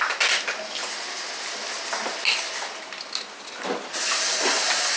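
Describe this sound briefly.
Small plastic L.O.L. Surprise doll accessories and packaging being handled: irregular clicks and taps.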